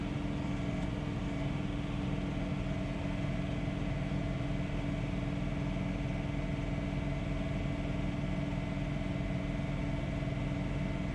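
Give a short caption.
John Deere 3046R compact tractor's diesel engine and its PTO-driven front snowblower running steadily under load, heard from inside the cab as a steady multi-tone hum.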